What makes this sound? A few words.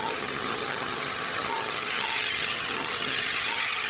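CNC router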